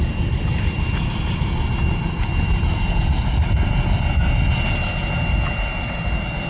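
Wind buffeting the microphone: a low, irregular rumble that swells and drops, with a faint steady high tone above it.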